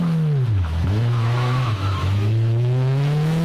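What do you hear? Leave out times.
Rally cars' engines revving hard through a bend one after another, among them a Citroën C2 and a Renault Clio. Each engine's pitch climbs through the gears and drops at the shifts and lifts.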